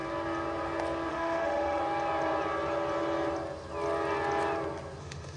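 Multi-chime Nathan K5HR24 air horn on a GE ES44 diesel locomotive sounding a crossing warning: one long blast of several chime tones together, a brief break, then a second shorter blast about three and a half seconds in. A low diesel rumble from the approaching locomotive runs underneath.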